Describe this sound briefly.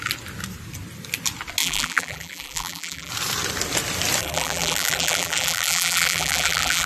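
Cats crunching dry kibble from a plastic dish, a scatter of small clicks.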